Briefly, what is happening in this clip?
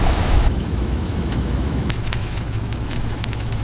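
Layered film sound-design ambience: steady rain and cars going by, which come in several loud, low swells, with wind and added whoosh-like texture effects.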